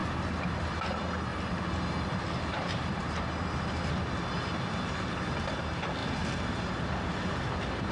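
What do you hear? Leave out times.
A DR1A diesel multiple unit, two sets coupled, rolling past with a steady rumble of engines and wheels on the track. Occasional clicks of wheels over rail joints come through.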